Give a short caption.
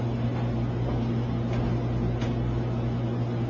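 Steady low electrical hum of an aquarium pump, with a few sharp clicks through it.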